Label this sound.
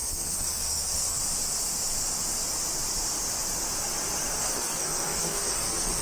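insects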